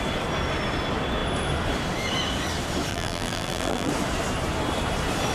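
Loud, steady rushing noise of passing vehicles, with a few faint, short high-pitched squeaks here and there.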